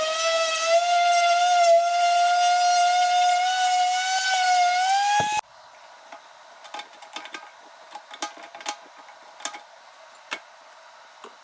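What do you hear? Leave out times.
Cordless drill motor spinning up and running at a steady whine that creeps slightly upward in pitch.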